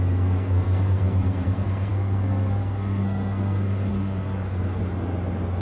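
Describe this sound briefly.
Heavy amphibious vehicle engines running in a steady low drone with a constant hum.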